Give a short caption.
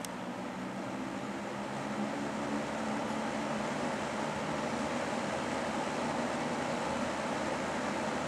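GE W-27 two-speed box fan running.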